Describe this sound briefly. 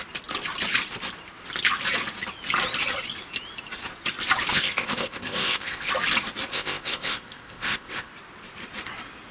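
Shallow muddy water sloshing and splashing in irregular bursts as gloved hands work a knife blade through it, with scattered small clicks and scrapes.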